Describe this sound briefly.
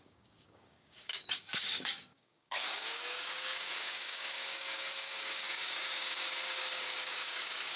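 A dozen or so sharp metal clanks as steel bars and scrap iron are handled.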